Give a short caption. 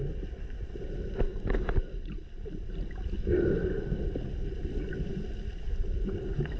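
Muffled underwater noise heard through a camera held just below the sea surface: a constant low rumble with irregular gurgling surges of moving water and scattered short clicks.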